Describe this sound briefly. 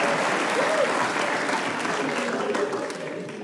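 Audience applauding.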